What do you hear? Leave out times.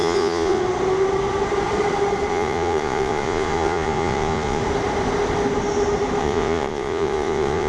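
Electric go-kart motor whining at a steady pitch over loud tyre rumble on a concrete floor, the pitch dipping briefly as the kart slows into corners.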